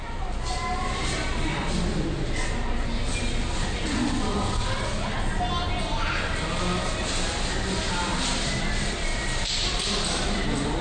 竹北天后宮, Zhubei City - In the temple
In the temple